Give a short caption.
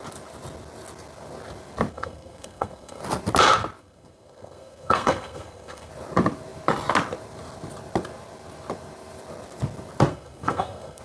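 Chef's knife cutting broccoli florets from the stalk, the blade tapping and knocking on a plastic cutting board at irregular intervals.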